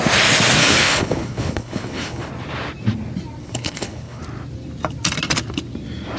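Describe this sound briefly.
Plastic toy train engine and flatbed wagon rattling along plastic toy track in several separate bursts of dense clicking, with quieter stretches between.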